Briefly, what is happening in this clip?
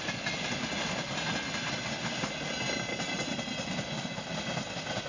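Broad-gauge freight train of open wagons rolling past at speed.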